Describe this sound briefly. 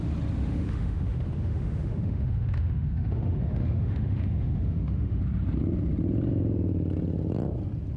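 A procession of motorcycles, mostly Harley-Davidson V-twin cruisers, riding slowly past one after another in a continuous low engine rumble.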